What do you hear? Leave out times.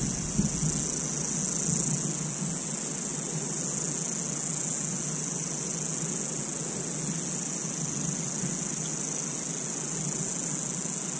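A chorus of insects keeps up a steady, high-pitched buzz without a break, with a few faint knocks beneath it.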